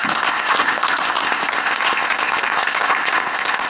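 Senators applauding: many hands clapping in a dense, uneven patter.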